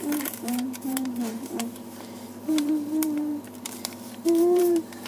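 A person humming a tune in short held notes that step up and down in pitch, with light clicks and taps of handling in between.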